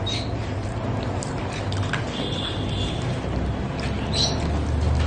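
A few short, high-pitched squeaky calls from a pet animal over a steady low hum.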